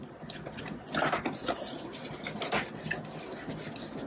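Hands handling paper banknotes and a cash envelope in a plastic ring binder: rustling and crinkling with small clicks, loudest about a second in and again near three seconds.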